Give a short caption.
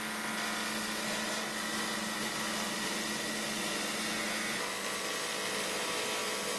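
Benchtop thickness planer running and planing rough-sawn birch boards: a loud, steady machine noise from the motor and cutterhead.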